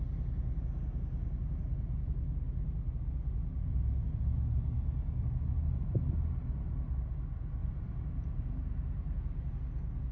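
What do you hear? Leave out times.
Idling vehicle engine: a steady low rumble.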